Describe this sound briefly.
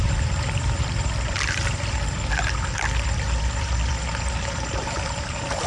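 Shallow floodwater running into a street drain through a small whirlpool, with a person's feet wading and splashing through the water.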